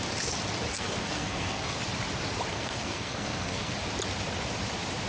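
A creek running with a steady rushing hiss, with a few faint, brief crisp clicks from a charred, parboiled cicada being chewed.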